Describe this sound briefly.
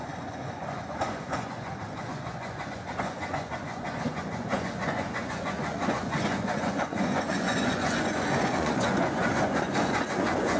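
Narrow-gauge steam train approaching and running past close by, its wheels clattering over rail joints and pointwork, growing louder as it nears.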